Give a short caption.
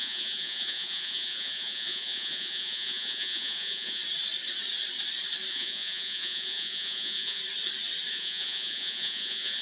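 A steady, high-pitched hiss that holds at an even level with no breaks.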